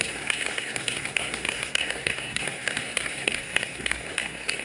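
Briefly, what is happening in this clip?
Audience applauding, with many sharp individual hand claps.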